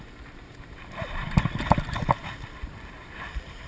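Handling noise from cranking a Shimano Stella spinning reel: a few soft knocks and clicks around two seconds in, over a steady wash of wind and water against the boat.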